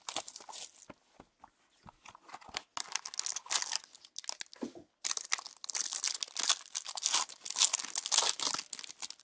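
Plastic packaging crinkling and tearing in bursts of crackles: shrink wrap is stripped off a hockey card box, then the card pack's shiny wrapper is crumpled and torn open, loudest in the last few seconds.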